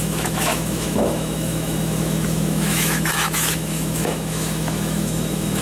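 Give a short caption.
Chef's knife slicing through a seared steak, its blade scraping and tapping on the cutting board in a series of short strokes, over a steady low hum.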